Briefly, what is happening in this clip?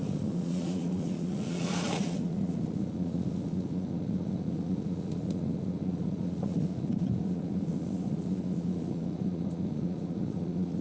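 Car being driven: a steady low drone of engine and tyres, with two short knocks.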